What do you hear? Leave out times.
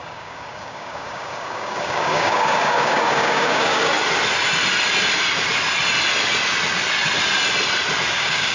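EP20 electric locomotive hauling a passenger train passes at speed.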